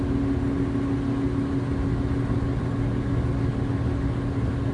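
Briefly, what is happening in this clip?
A steady mechanical hum, even in pitch and level, with a low drone and a few constant higher tones.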